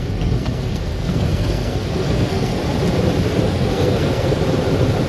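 Ryko SoftGloss MAXX 5 soft-cloth car wash scrubbing over the car, heard from inside the cabin as a steady low rushing noise of the cloth strips and water spray on the body and glass.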